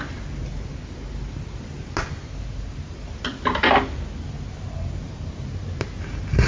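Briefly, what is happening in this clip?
Hand cross-stitching.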